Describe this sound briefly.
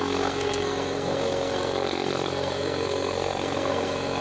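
Lake Amphibian's pusher engine and propeller running steadily, heard inside the cockpit while the hull taxis through the water.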